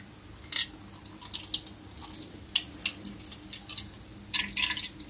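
White vinegar poured from a plastic bottle into a plastic tub over rusty metal keys, faintly splashing and dripping with scattered small clicks.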